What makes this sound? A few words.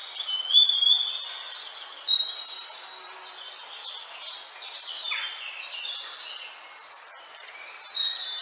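bird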